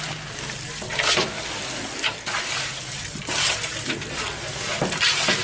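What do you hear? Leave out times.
Raw mutton pieces and an oily onion-and-spice masala being mixed by hand in a large metal pot: irregular rustling with scattered sharp clicks.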